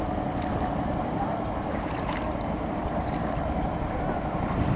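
Steady low rumble and drone aboard a boat under way on a river.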